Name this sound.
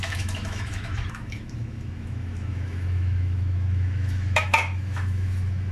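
pouring liquid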